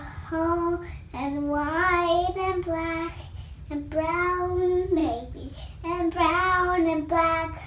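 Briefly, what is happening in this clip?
A young girl singing unaccompanied, in short phrases of long held notes with brief breaks between them.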